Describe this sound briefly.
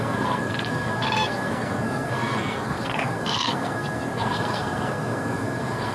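A flock of common cranes calling: many short calls overlapping.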